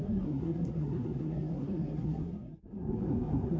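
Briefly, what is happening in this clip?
Cabin noise of an Airbus A320's CFM56 turbofan engines heard from a seat by the wing.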